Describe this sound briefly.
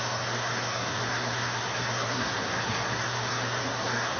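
Steady whir of a fan blowing air through a foil dryer duct, with a constant low hum underneath.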